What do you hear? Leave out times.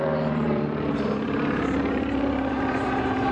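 Display aircraft's engine flying past.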